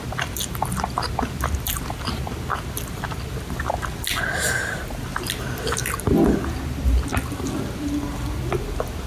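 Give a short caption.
Close-miked eating of fried samosas: biting and chewing, with crisp pastry crunching and wet mouth clicks coming irregularly.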